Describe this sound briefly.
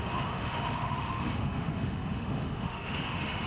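Wind rushing over a GoPro microphone while the rider's zip-line trolley runs along the steel cable at speed: a steady roar with a thin high whine over it.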